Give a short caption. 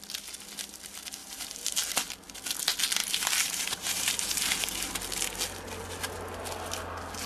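Plastic bubble wrap crinkling and rustling in irregular crackles as a wrapped item is handled and lifted out of a packed shipping box.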